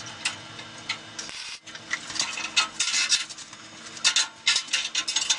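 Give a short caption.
Sped-up workshop sound of steel spindles and a steel spacer block clattering on a steel fixture table, broken by short crackling bursts of MIG tack welds, over a steady machine hum.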